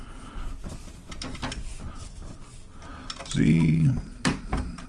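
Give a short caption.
Keys on a TRS-80 Model 4 computer keyboard being pressed in an uneven string of clicks, with two louder clacks. The keys are being tested after their keycaps have been refitted.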